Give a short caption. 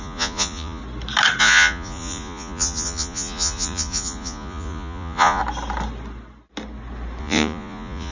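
Hard plastic clicking and clattering at irregular intervals as a Bentgo kids' lunch box is handled and opened and miniature toy food pieces are set into its compartments.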